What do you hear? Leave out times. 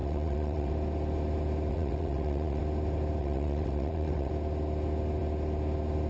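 Single-engine piston airplane's engine and propeller droning steadily in cruise flight, heard inside the cockpit.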